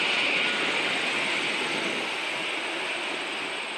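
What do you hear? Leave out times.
Jet airliner's engines heard passing, a steady rushing noise that slowly fades as the aircraft moves away.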